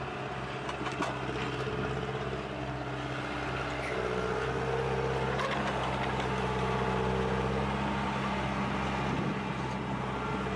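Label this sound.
tie handler machine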